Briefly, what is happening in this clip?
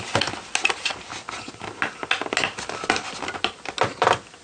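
Crinkling and rustling of a doll's toy-box packaging, with irregular clicks and taps, as hands work a small accessory loose from it. The handling comes in bouts.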